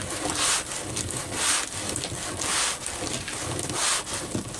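Deco mesh rustling and crinkling in short bursts as hands fold and scrunch it into ruffles.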